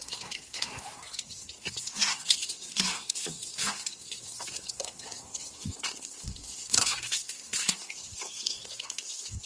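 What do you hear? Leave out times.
Water spray from a jet pump washer hitting the finned condenser coil and metal casing of a Panasonic inverter split AC outdoor unit, hissing with uneven splashes and drips.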